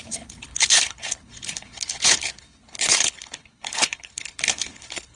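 Foil wrapper of a Pokémon Sword and Shield booster pack torn open and crinkled by hand, a string of short, uneven crackles.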